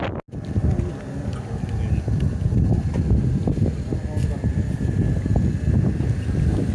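Wind buffeting the microphone in an uneven low rumble, with indistinct voices of people close by; the sound breaks off for an instant about half a second in.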